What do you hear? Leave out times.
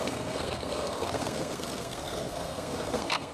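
Skateboard.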